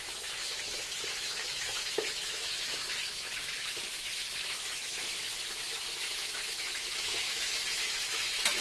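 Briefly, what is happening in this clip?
Fish-sauce-marinated chicken wings sizzling as they deep-fry in hot oil in a metal wok. The hiss grows steadily louder as more pieces go into the oil, with a few sharp clicks from the metal spatula against the wok.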